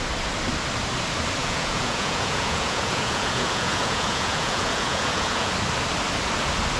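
Water rushing over the rocks of a shallow forest stream's rapids: a steady rushing noise that grows a little fuller from about two seconds in.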